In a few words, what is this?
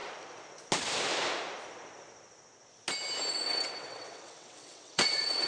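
revolver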